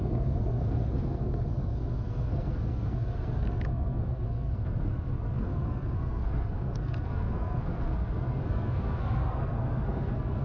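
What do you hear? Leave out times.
Steady rush of wind over the microphone with road noise during a fast downhill ride, unbroken and heaviest in the low end.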